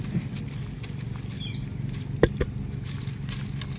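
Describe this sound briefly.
Soaked basmati rice tipped into a pot of boiling biryani stock: grains pattering and hissing into the liquid over the steady low rumble of the boil. There are a few sharp knocks.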